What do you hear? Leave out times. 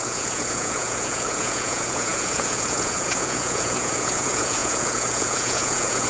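Burning safety fuse of a homemade match-head PVC detonator, giving a steady hiss that slowly grows louder, with a low steady hum underneath.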